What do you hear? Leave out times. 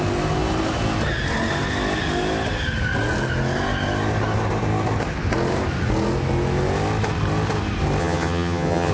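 Drift car's engine held at high revs, rising and falling, as its rear tyres spin and squeal in a smoky burnout.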